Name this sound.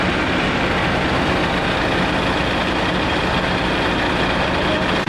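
fire truck engine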